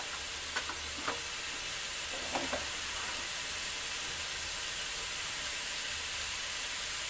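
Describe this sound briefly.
Ground chili and tomato spice paste frying in a metal wok, a steady sizzle throughout.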